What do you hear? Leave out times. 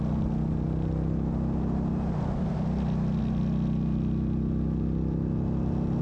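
Motorcycle engine running at road speed, its pitch slowly rising and falling with the throttle, over a steady rush of wind.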